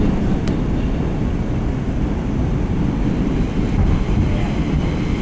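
R142 subway car running on the track, heard from inside the car: a steady, loud low rumble of wheels and running gear.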